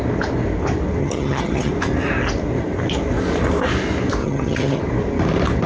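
Close-up mouth sounds of a person chewing seasoned fries, with soft, scattered wet clicks. A short rustle of handling food in the plastic takeout container comes near the end.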